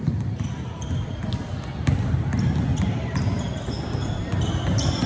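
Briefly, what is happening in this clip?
Several basketballs bouncing on a hardwood gym floor during warm-up, with short high sneaker squeaks and a murmur of voices, all echoing in a large gym.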